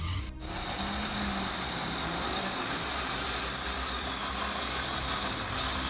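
Off-road vehicle engine running steadily. It starts abruptly less than half a second in.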